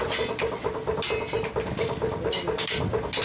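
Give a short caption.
Power hammer pounding red-hot steel in rapid, even blows, over a steady hum.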